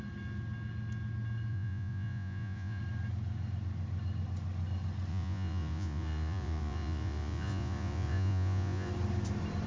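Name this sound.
freight train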